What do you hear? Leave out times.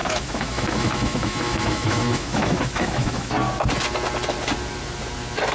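Computer cables being handled and moved about a desk: scattered clicks and knocks of plastic plugs and cords, with rustling and a few short sliding, rasping stretches.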